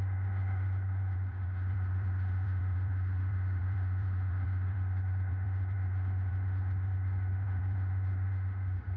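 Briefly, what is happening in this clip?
Hughes 269B light helicopter heard from inside its cabin during takeoff and climb-out.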